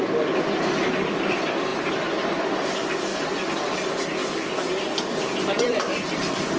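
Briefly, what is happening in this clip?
Red gravy bubbling in a wok over a high gas flame, against steady kitchen noise.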